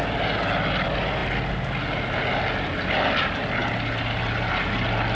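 Canadair CL-215 water bomber's twin radial piston engines and propellers droning steadily as it flies low over the lake. A low engine tone grows stronger in the second half.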